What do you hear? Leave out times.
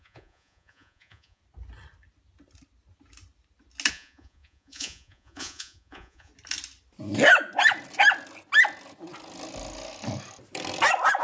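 Dogs barking in short bursts.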